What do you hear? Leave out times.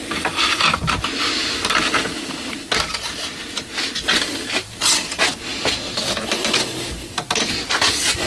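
Hands working a 2x48 abrasive sanding belt around the wheels and steel frame of a belt grinder, with the motor off. The belt rustles and rubs, broken by a scattered series of sharp clicks and knocks.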